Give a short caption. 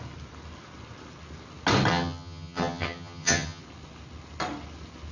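Wooden spoon stirring chicken and bell peppers sautéing in a stainless steel pot, the food sizzling.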